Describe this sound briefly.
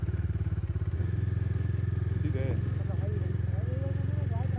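Motorcycle engine running steadily while riding.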